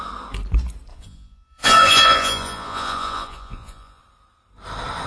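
Glass shattering: a sudden crash about one and a half seconds in, with ringing shards dying away over the next couple of seconds.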